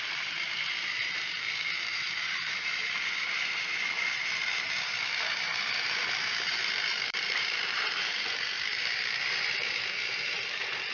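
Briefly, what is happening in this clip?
Battery-powered TOMY Plarail toy locomotive running on plastic track: a steady high-pitched whine from its small electric motor and gearbox, with the rattle of the wheels on the track.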